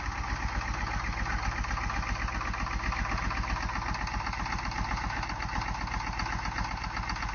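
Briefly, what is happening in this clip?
International UD-236 diesel engine in a road grader, running steadily at idle.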